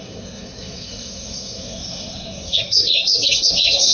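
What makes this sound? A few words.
bird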